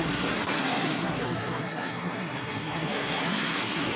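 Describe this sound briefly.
City street traffic of cars and motor scooters passing: a steady mix of engine hum and tyre noise that swells several times as vehicles go by.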